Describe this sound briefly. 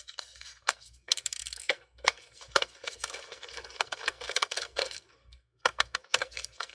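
Irregular clicking and rattling of a Phillips screwdriver and small screws against a laptop's plastic bottom case as a screw is backed out and the tool is set down, broken by two short pauses.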